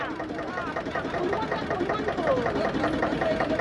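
Boat engine running steadily as the boat moves along the river, with people's voices talking over it.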